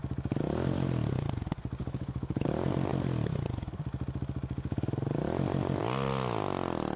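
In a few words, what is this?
motorcycle engine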